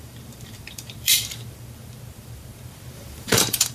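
Sharp clicks of hard plastic as burst Beyblade tops and their loose pieces are picked out of a plastic Beyblade stadium: one loud click about a second in, then a few quicker clicks near the end.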